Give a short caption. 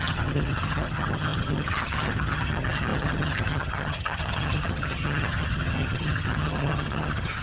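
Mountain bike riding down a dirt trail: wind rushing over the microphone with the bike rattling over the ground, broken by many small knocks from bumps.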